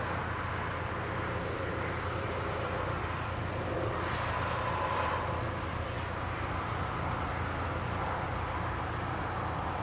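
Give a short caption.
Crickets chirping steadily over a low, steady hum.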